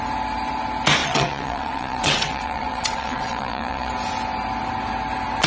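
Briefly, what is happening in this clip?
Benchtop terminal crimping machine humming steadily while its press cycles, crimping contacts onto flat flexible cable.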